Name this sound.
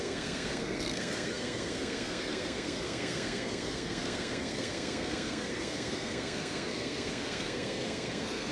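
rushing water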